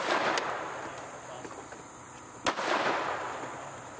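Beretta Pico .380 ACP pocket pistol firing two shots about two and a half seconds apart, each shot followed by a ringing echo that fades over about a second. The pistol is being test-fired with a newly replaced firing pin and firing pin spring.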